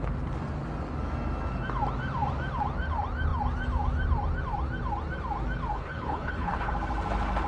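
Police car siren in a fast rising-and-falling wail, about two cycles a second, starting about one and a half seconds in and changing to a steady tone near the end, over a low rumble.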